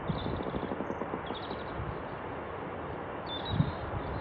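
Airbus A320 taxiing, a steady jet rumble with wind buffeting the microphone in short low thumps and a few brief bird chirps.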